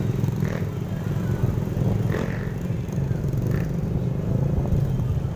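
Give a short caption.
Motorcycle engines running steadily at low speed, heard from one of the riding bikes as a low, even drone.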